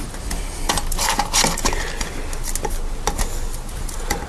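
Scattered light clicks and taps from hands handling a motorcycle fuel tank and its petcock over a metal bowl.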